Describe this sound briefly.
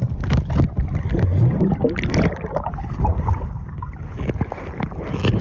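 Muffled underwater sound picked up by a camera held below the surface while snorkelling: a dense low rumbling churn of moving water, broken by scattered clicks and knocks.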